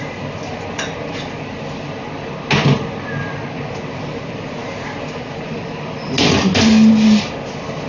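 Small metal loaf tins knocking and scraping against the oven's wire rack as they are set in place, a few separate clatters. The oven door is shut in the second half.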